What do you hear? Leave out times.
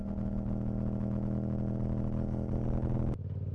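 2018 Yamaha MT-07's parallel-twin engine running at a steady pitch through an Akrapovic titanium exhaust.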